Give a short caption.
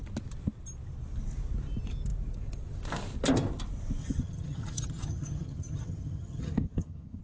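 Clinks and rattles of a dog GPS tracking collar and gear being handled on a pickup's tailgate, with scattered short clicks over a steady low rumble.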